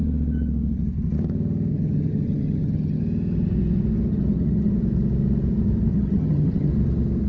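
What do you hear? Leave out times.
ATV engine running loud and close to the microphone, a steady low drone with small rises and falls in speed as the quad rolls over pavement and sits at a stop.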